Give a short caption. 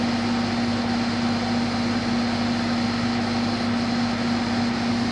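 Goodman air-conditioning condenser unit running: a steady electrical hum under the even rush of its top-mounted fan blowing air out through the coil.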